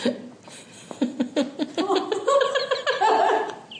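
A person giggling in quick short bursts, louder and higher from about halfway through.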